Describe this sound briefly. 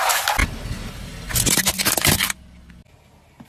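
A car tyre rolls over and crushes a run of soft, liquid-filled things in quick succession, with short cuts between them. Balloons filled with liquid snap and burst first.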